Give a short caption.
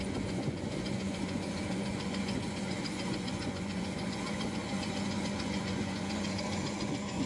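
Thai-built 105 rice combine harvester running steadily as it cuts and threshes standing rice: a continuous engine and machinery drone.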